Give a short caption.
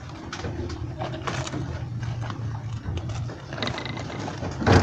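Rabbits moving about and feeding on grass in a wooden hutch with a wire-mesh floor, handled by hand: light rustling and scattered sharp clicks.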